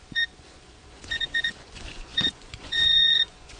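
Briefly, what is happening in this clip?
Metal detector beeping over buried metal targets as its coil is swept.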